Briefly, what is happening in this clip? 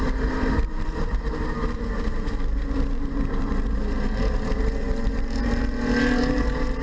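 2015 BMW 228i's turbocharged four-cylinder engine heard from inside the cabin under hard track driving, its pitch rising and falling with the throttle and gear changes over a steady low rumble of road noise.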